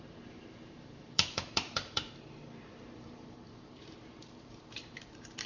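An egg being cracked on the rim of a plastic mixing bowl: about five quick sharp taps just before the middle, then fainter small clicks near the end.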